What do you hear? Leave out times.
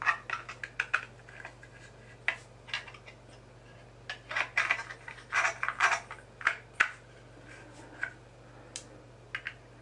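Hard 3D-printed plastic parts clicking and clattering as they are handled and fitted together, with small pins pressed in to secure them. The clicks come in irregular bursts of a few quick taps at a time.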